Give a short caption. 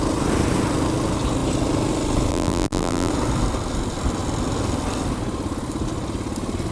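KTM 500 EXC-F single-cylinder four-stroke dirt-bike engine running steadily on the move.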